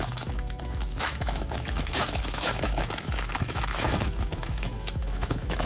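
Plastic wrapper of a Panini Select basketball card pack crinkling and tearing open as the pack is opened by hand. Sharp louder crackles come about a second in, twice around two to two and a half seconds, and once about four seconds in.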